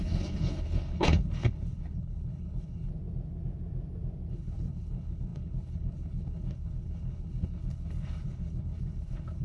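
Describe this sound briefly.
2014 Ford Mustang's 3.7-litre V6, tuned with ghost cams and running shorty headers, an off-road H-pipe and stock mufflers, heard from inside the cabin.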